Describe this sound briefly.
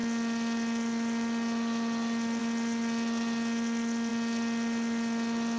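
Paramotor engine and propeller running at a steady cruise throttle, giving a constant high-pitched hum.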